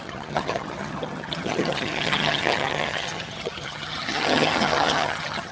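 Small sea waves washing over and draining off barnacle-covered shoreline rocks, the wash swelling twice, about one and a half and four and a half seconds in.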